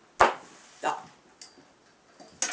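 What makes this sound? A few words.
click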